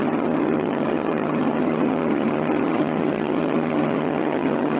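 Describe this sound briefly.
Several AH-64 Apache helicopters running, a steady, dense rotor and turbine noise with a fast rotor flutter.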